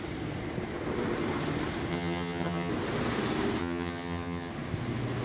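ScotRail Class 170 Turbostar diesel multiple unit running slowly into the platform and passing close by. Its underfloor diesel engines and wheels on the rails make a steady rumble with a low hum.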